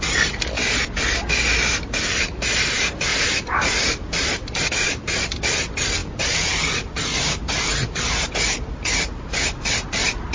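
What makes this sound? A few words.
spray can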